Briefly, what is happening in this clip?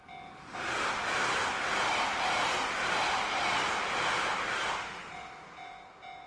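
Japanese level-crossing warning bell ringing as a fast, even repeating ding.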